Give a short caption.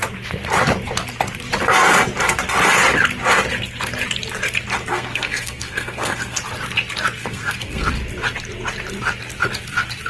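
A dog eating a raw sirloin steak from a metal bowl: a steady run of wet licking, chewing and smacking sounds.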